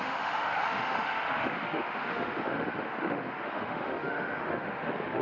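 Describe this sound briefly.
Jet airliner's engines as it comes in to land: a steady rush of engine noise whose high hiss fades as the aircraft moves away.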